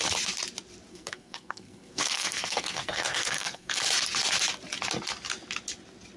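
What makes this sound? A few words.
plastic bag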